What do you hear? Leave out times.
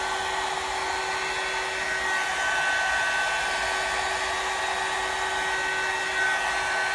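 Hot-air curl dryer running steadily while blow-drying hair: a constant whine over a rush of air.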